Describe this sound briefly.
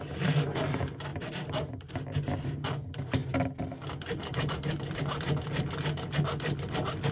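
Coiled steel drain snake cable being fed and turned down a blocked PVC kitchen waste pipe, rasping and scraping against the pipe with many sharp clicks.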